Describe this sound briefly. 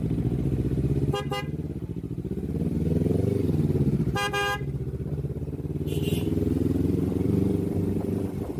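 Kawasaki Versys 250 parallel-twin engine running under way at low speed, its note rising and falling as the throttle opens and closes.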